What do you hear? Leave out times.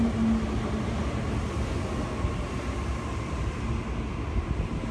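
Electric commuter train running alongside an enclosed underground platform.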